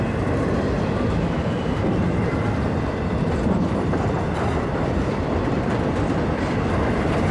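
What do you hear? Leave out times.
A train passing.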